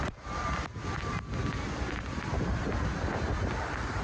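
Close-up rush of Niagara Falls as a steady noisy roar, with wind buffeting the microphone. There is a brief dip about a third of a second in and a scatter of light clicks.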